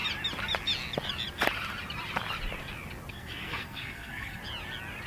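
Many birds calling at once, short rising and falling chirps overlapping throughout, over a low rumble of wind on the microphone. A few sharp clicks and a thump about two and a half seconds in.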